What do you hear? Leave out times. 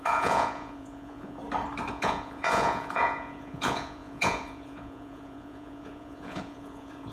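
Kitchen faucet running into a steel sink as dishes are rinsed by hand.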